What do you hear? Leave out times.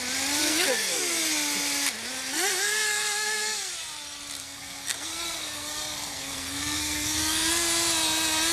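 Kyosho Blizzard RC tracked vehicle's .11 nitro glow engine running with a high buzzing note, its pitch rising and falling as it is throttled.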